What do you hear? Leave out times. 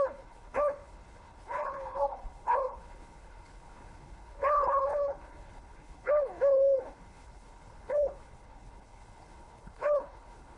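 Beagles on a rabbit hunt, baying: an irregular run of short bays and a few longer drawn-out ones, the sound of the hounds running a rabbit's track.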